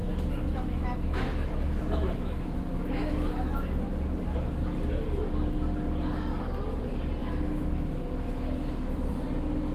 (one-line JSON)
{"title": "vancouver, north harbour, sea bus landing", "description": "sound of the boat motor, slowing down, opening of the doors and people exit thesea bus cabin\nsoundmap international\nsocial ambiences/ listen to the people - in & outdoor nearfield recordings", "latitude": "49.31", "longitude": "-123.08", "timezone": "GMT+1"}